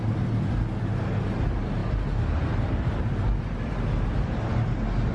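Steady low vehicle rumble with wind noise on the microphone.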